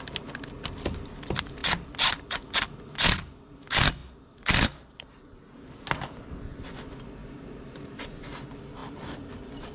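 Metal tool clicks and clatter as the nut on a car's A/C compressor clutch plate is snugged down, with three short louder bursts about three to five seconds in, a few more clicks about six seconds in, then only a low steady background.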